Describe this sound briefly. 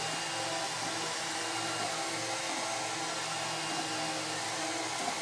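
3D printer running: its cooling fans give a steady hiss while the stepper motors whine in shifting, gliding tones as the print head moves, with a few faint ticks.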